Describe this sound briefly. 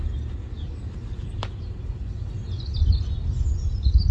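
Outdoor ambience.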